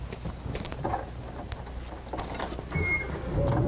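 Small clicks and rustles, a short dashboard chime about three seconds in, then the Workhorse chassis's 8.1-litre gas V8 starting quickly and settling into a low idle near the end.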